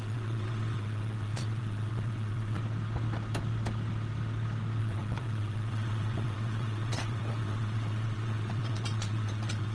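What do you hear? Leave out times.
An engine idling steadily, a low even hum, with scattered sharp metallic clicks and clinks as the winch line and its hook hardware are handled.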